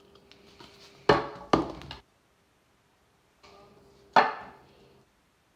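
Food containers being set down on a kitchen counter: two sharp knocks close together about a second in, and another about four seconds in.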